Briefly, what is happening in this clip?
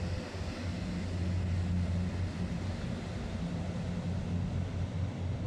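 Low, steady engine drone of passing ships over water washing and lapping, with wind buffeting the microphone.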